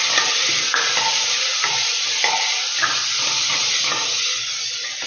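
Chopped onions sizzling in hot oil in a pressure cooker, stirred with a ladle that scrapes and clicks against the pot a few times.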